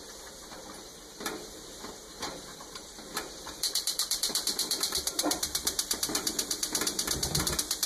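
Gas oven's electric spark igniter clicking fast and evenly, about eight clicks a second, from a little under halfway in as the oven burner is lit. A few scattered light knocks come before it.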